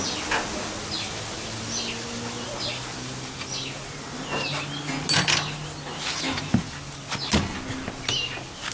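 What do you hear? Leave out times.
Locking pliers working on the rusty steel pedal crossbar and nut of a vintage foot tyre pump: scattered sharp metallic clanks and clicks.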